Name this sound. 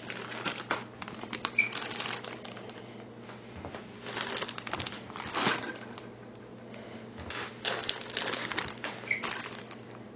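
plastic bag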